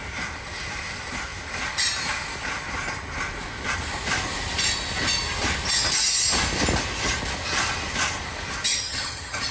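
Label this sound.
freight train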